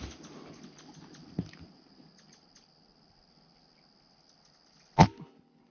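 A single air-rifle shot about two-thirds of the way in, the loudest sound, fired at a dove perched in the scope's crosshairs, which drops. Before it, a faint steady high insect trill.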